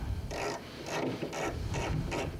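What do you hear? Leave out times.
A butt-hinge screw being loosened in a wooden cabinet door.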